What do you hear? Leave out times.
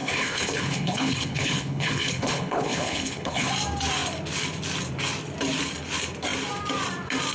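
Wooden spatula stirring and scraping in a non-stick frying pan, with irregular scrapes and taps as the dry-roasting whole spices, dal and red chillies are pushed around and rattle against the pan.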